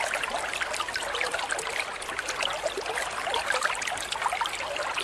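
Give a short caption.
Water spilling from a small spout into a garden koi pond: a steady trickling splash made of many small, quick droplet splashes, with no pauses.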